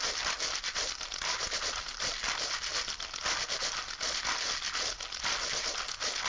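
Dense, continuous crinkling noise made of many small crackles, mostly high-pitched, that cuts off suddenly at the end.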